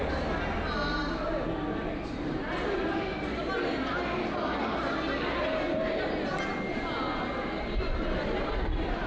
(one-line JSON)
{"title": "都歷, Chenggong Township - Aboriginal small village", "date": "2014-09-06 16:15:00", "description": "Aboriginal small village, Residents Activity Center, The weather is very hot", "latitude": "23.03", "longitude": "121.33", "altitude": "29", "timezone": "Asia/Taipei"}